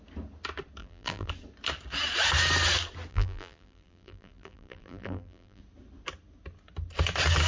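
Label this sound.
power drill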